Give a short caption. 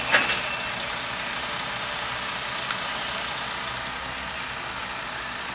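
Truck engine running steadily under a crane's lifting magnet working rusty scrap metal. A few metal clanks come early.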